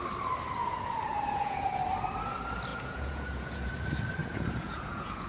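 A siren wailing, its pitch sliding slowly down and back up about once every five seconds.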